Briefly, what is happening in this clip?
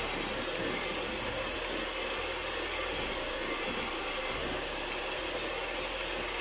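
Kenwood electric hand mixer running steadily, its beaters whirring through a cream cheese mixture in a stainless steel bowl.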